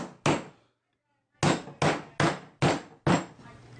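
Soft-faced mallet, white face on a metal head, knocking on the dovetailed end of a wooden board. There are two sharp knocks, a short silent break, then five more evenly spaced at about two and a half a second.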